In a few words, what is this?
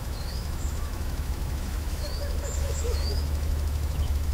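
bird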